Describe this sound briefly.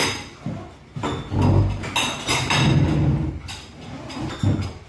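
Knocks and clatter from inside a café.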